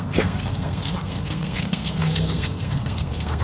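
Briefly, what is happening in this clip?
Footsteps and dogs' paws crunching and rustling through dry leaf litter in irregular crackling steps, over a low rumble of handling noise.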